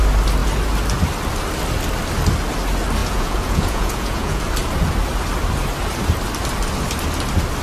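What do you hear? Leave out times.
Heavy rain falling on a car's roof and windshield, heard from inside the moving car.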